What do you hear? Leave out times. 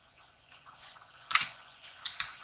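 Computer keyboard keys being typed in scattered short runs.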